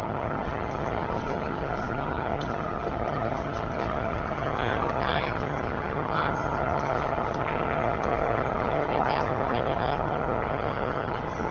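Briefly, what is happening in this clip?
Steady background hubbub of many indistinct voices, with a few faint clicks scattered through it.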